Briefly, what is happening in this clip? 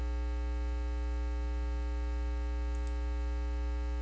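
Steady electrical mains hum and buzz in the recording, a constant low drone with a stack of even higher tones over a faint hiss.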